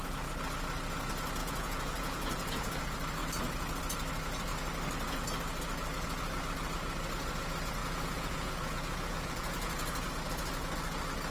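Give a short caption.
Diesel engines of a backhoe loader and farm tractor running steadily.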